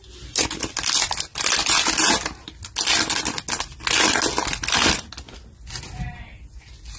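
Foil wrapper of a 2022 Optic football card pack being torn open and crinkled by gloved hands, in a run of crackly bursts over about five seconds, then only faint rustling of the cards being handled.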